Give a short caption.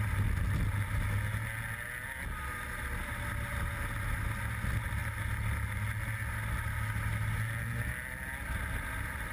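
Rotax two-stroke kart engine heard from on board at racing speed. Its pitch drops as it slows for corners and climbs again as it accelerates out, a few times.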